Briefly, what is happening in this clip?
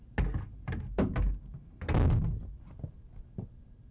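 Knocks and thuds on the front door.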